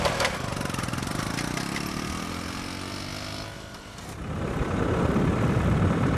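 Motorcycle engine pulling away, its pitch rising and falling as it gathers speed. About four seconds in, it gives way to a louder, rougher engine rumble of an off-road vehicle driving along.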